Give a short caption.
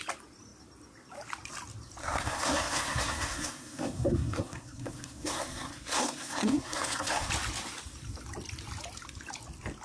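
Shallow river water sloshing and trickling as a hand sieve net is swept through it and lifted out.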